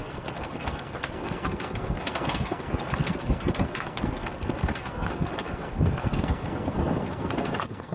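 Wind buffeting the microphone aboard a sailing yacht under way, in irregular gusts over the wash of choppy water. It eases slightly near the end.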